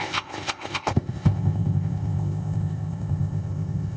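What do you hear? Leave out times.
2008 Harley-Davidson Ultra Classic's 96-cubic-inch V-twin being started.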